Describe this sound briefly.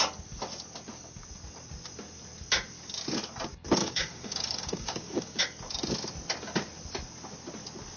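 Hand wrench working a bolt on a truck's frame: many sharp metal clicks and clinks at an irregular pace.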